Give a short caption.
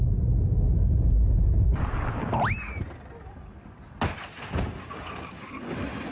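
Low rumble of road and tyre noise inside an electric Tesla's cabin as it accelerates hard.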